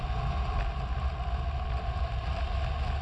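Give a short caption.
Wind buffeting the camera microphone on a fast road-bicycle descent: a loud, steady low rumble with a constant hum above it.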